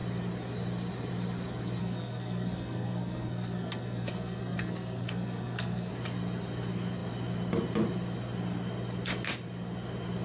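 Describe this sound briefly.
Steady low hum from a rolled ice cream machine's refrigerated steel plate.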